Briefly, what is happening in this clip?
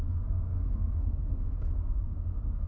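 Mercedes-Benz Travego coach driving, heard from the front of the cabin: a steady low engine drone with road rumble.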